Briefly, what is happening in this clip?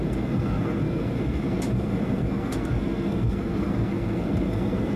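Inside the cabin of a Boeing 737-800 rolling out after landing: the CFM56-7B engines run at low power under a steady loud rumble of airframe and wheel noise.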